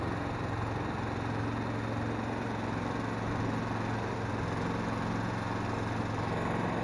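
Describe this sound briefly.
Small air-cooled gas engine of a mud motor running under way, pushing an aluminum jon boat through shallow marsh water.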